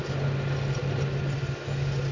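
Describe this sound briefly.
A vehicle engine running steadily, heard from inside the cab while driving over stubble.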